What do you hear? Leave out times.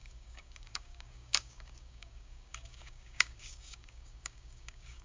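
Irregular sharp crackles and clicks as double-sided adhesive tape tears away from an HP 14 laptop's plastic screen bezel being pried off with a metal pry tool, over a low steady hum.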